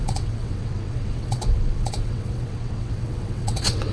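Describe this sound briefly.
Several sharp, separate clicks from operating a computer, single and paired, over a steady low hum.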